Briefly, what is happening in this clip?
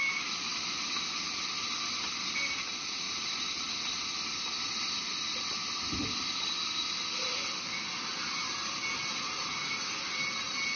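Large vertical band saw running and ripping wooden planks, a steady high hiss of the blade through the wood.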